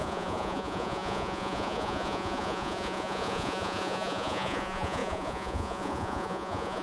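Ocean surf washing in over shallow rocks, a steady loud rushing, with a wave breaking close by about three and a half seconds in.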